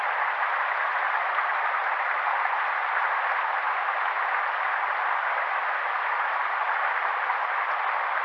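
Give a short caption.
Shallow rocky stream babbling over stones: a steady, even rush of water with no change in level.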